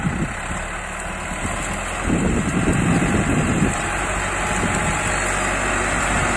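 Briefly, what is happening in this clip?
New Holland 7610S tractor's diesel engine running steadily as it pulls a bed reformer with a bladed roller.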